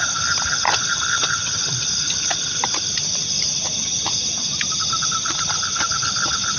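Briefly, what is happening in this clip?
Steady chorus of crickets and other night insects, several trills at different pitches at once.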